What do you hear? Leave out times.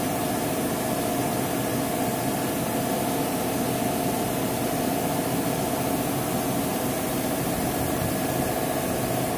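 Circular interlock knitting machine running, a loud steady mechanical whir with an even, unbroken hum.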